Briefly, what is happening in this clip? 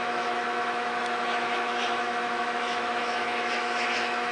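A large car ferry's engines droning across the harbour as it turns in to berth: a steady hum with several fixed tones over a noisy background, sped up fourfold.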